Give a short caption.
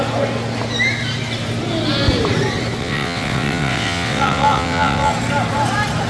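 Sports-hall ambience during a power soccer game: scattered distant voices over a steady low hum.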